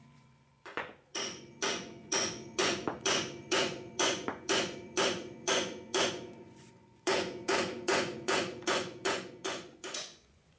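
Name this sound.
hammer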